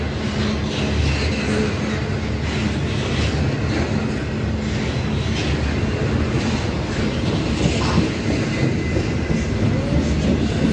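Freight cars of a CSX intermodal stack train rolling past: a steady rumble and clatter of steel wheels on the rails, with a faint high wheel squeal.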